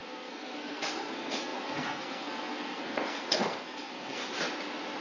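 A steady hiss runs throughout, with about six sharp metallic clinks and knocks scattered through it as a stick-welding electrode holder and rod are handled.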